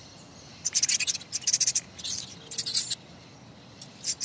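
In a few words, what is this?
chirps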